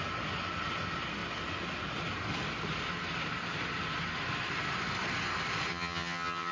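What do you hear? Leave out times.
HO scale model train running around a loop of track: the locomotive's small electric motor whines and the wheels clatter on the rails.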